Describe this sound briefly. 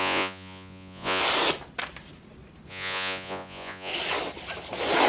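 Freshly sharpened cleaver blade slicing through a sheet of paper in a series of short cuts, testing the edge's sharpness.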